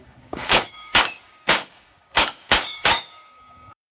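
Six rapid shots from a Sig MPX pistol-caliber carbine, roughly half a second apart, each hit answered by the ring of a steel target plate, with a clear ring hanging on after the last shot.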